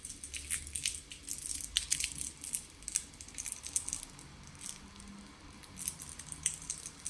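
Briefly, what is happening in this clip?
Thin plastic packaging crinkling and rustling in scattered short crackles and clicks as an accessory cable is unwrapped from its bag.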